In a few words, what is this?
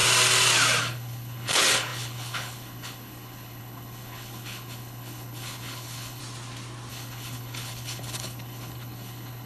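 paper towel dispenser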